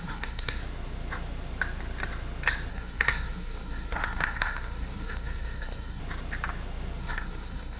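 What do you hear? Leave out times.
A deck of tarot cards being shuffled by hand.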